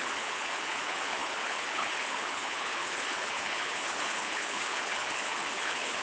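A steady, even rushing hiss with no breaks or changes.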